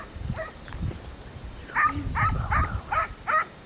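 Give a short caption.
Scent hound barking in quick runs of about four to seven barks, a brief pause between runs, repeating throughout: a hunting hound giving voice.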